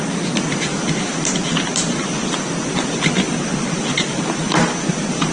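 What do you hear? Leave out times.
Fingers pressing and rubbing a wet vinyl decal against a Bell Bullitt helmet's shell, making faint scattered clicks and squeaks.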